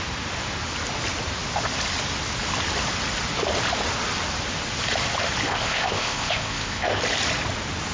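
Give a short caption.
Steady wind rumble on the microphone.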